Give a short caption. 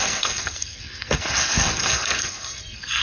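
Metal garden rake scraping through ash and charred wood, raking over the coals of a burned-out fire.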